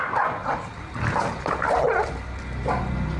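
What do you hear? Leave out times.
A dog barking and yelping in a rapid string of short calls.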